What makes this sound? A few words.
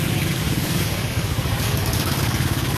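engine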